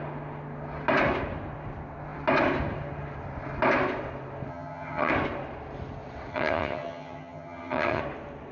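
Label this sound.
pile driver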